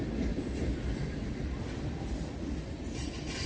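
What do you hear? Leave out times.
Loaded freight cars (tank cars and covered hoppers) rolling past close by, their steel wheels rumbling steadily on the rails. High-pitched wheel squeal on the curve comes and goes.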